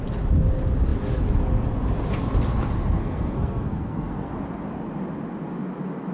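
Wind buffeting the camera microphone, a gusty low rumble that eases off about four and a half seconds in, with a few light clicks about one and a half to two and a half seconds in.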